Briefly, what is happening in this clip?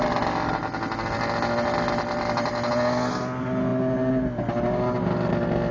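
Snowmobile engine running under way while towing a drag groomer over the trail.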